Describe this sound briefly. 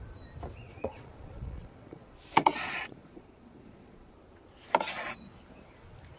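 Large knife cutting lemons in half on a wooden cutting board: a few light knocks.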